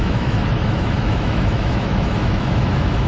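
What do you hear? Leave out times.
A car driving along, heard from inside the cabin: a steady rumble of engine and tyre noise.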